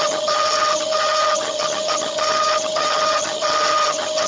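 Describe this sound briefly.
Root 3 Lite 3D-printed CNC isolation-milling the traces of a copper-clad PCB. The spindle runs with a steady high whine, broken by rapid, irregular clicks as the stepper motors drive the bit through short engraving moves.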